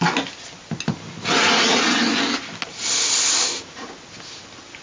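Quilting tools being handled on a cutting mat: an acrylic ruler set down on a stack of cotton squares with a few light clicks, then a rasping scrape lasting about a second, about one and a half seconds in, and a shorter, higher hissing slide about three seconds in.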